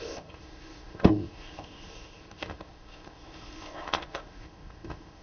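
A single sharp knock with a deep low thud about a second in, then a few faint clicks over a light steady hiss.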